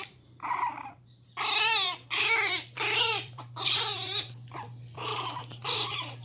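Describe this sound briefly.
Miniature pinscher puppies growling in play as they tug at a cloth toy: a fast, unbroken string of short growls.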